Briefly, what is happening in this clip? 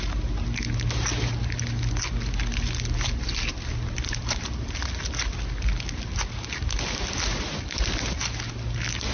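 Periwinkle bead slime squeezed and pressed in the hand.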